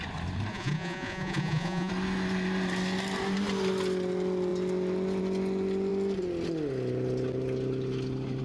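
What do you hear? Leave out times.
Rally car engines at full throttle on a gravel stage. A Volvo 240 accelerates hard to a high, steady note.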